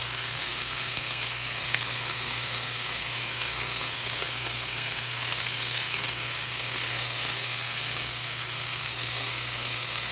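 Chicken wings frying in a nonstick frying pan: a steady sizzle that cuts off suddenly near the end.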